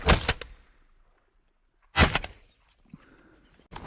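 Two shotgun shots about two seconds apart, fired at game birds that have just flushed.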